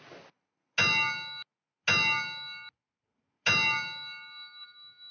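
A metallic bell struck three times, the same ringing tones each time. The first two strikes are cut off short, and the third is left ringing and fades out over about two seconds.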